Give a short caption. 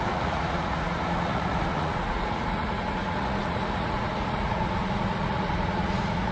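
Detroit Diesel-powered heavy trucks running as they pull away, a steady, loud diesel engine note.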